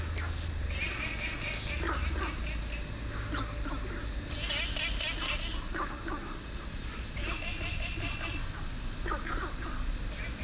桃米溪, 埔里鎮桃米里 - Frogs sound
Frogs sound
Binaural recordings
Sony PCM D100+ Soundman OKM II
Puli Township, 桃米巷29-6號